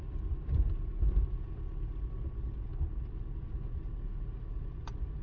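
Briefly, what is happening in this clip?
Car driving on wet streets, heard from inside the cabin: a steady low rumble of engine and tyres.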